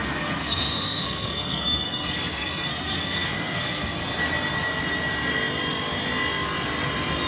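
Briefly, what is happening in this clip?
Ceramic tile dry-squaring machine running: a steady, loud mechanical din from its diamond squaring heads, motors and belt conveyor.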